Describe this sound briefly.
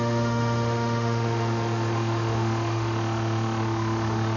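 Airboat engine and propeller running steadily while under way: a constant low drone with engine harmonics over a rushing hiss.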